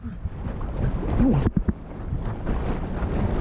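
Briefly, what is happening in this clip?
Rushing, churning whitewater of a high-water Class III+ river rapid breaking over the raft and camera.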